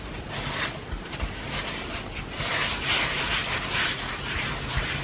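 Hands kneading a ball of shortcrust pastry dough around a wooden bowl, pressing and rubbing it against the floured sides: a run of soft rubbing, scraping strokes, loudest a little past the middle.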